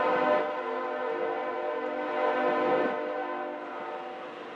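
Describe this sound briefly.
Locomotive air horn on the CSX Office Car Special, sounding a chord of several steady notes over the rumble of passenger cars rolling on the rails.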